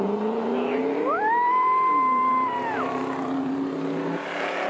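Ford SVT Lightning and cammed Dodge Ram SRT-10 pickups launching from a drag strip start line at full throttle. Engine pitch rises, then drops at gear changes about one and a half and four seconds in. A high steady whine rises sharply, holds for about a second and a half in the middle, then falls away.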